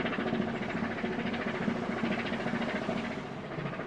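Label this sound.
ship engine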